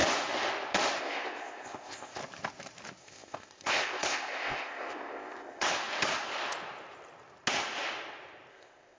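Handgun shots fired one after another during a shooting stage: about seven sharp reports, some as quick pairs about half a second apart, each followed by a long echo that fades out.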